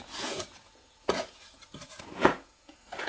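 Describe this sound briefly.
Cardboard packaging rubbing and scraping as a clipper's box is opened and the clipper is lifted out of its tray. It comes in several short scrapes.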